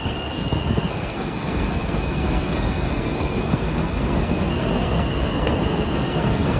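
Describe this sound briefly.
R160B subway train with Alstom propulsion running past on an elevated track. A high motor whine steps between pitches early on, and wheels click over the rail joints.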